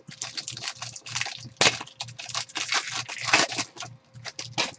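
Foil wrapper of a Topps Chrome trading-card pack crinkling and tearing open by hand, a dense run of irregular crackles.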